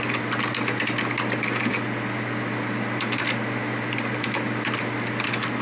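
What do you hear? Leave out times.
Typing on a computer keyboard: quick, irregular key clicks in short runs with brief pauses, over a steady low hum.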